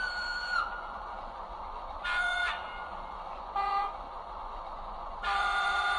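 Sound decoder of an H0-scale model DA 060 diesel locomotive sounding its horn. A single high tone ends about a second in, then come a short chord blast, a very short toot, and a longer chord blast near the end, over a steady hiss.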